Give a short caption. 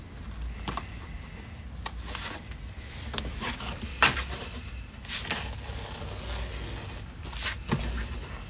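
Stretch suede being cut and torn away around the openings of a car's rear package tray: scattered scraping, tearing and crinkling of fabric against the board, with many sharp clicks.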